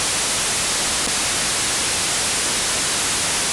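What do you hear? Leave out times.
Loud, steady white-noise hiss that never changes, with no other sound in it.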